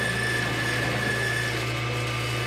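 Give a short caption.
Wood lathe running while a hand-held tool cuts a spinning steel rod.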